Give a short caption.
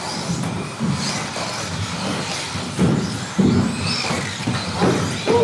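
Electric 2WD stock-class RC buggies racing around an indoor track: a steady motor and tyre noise with high whines that rise and fall as they speed up and slow, swelling suddenly a couple of times, in the echo of a large hall.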